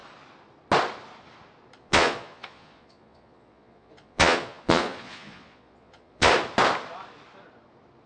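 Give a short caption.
Carbine gunshots fired one at a time, about twenty in all at uneven spacing, sometimes in quick pairs, each with a short ringing tail.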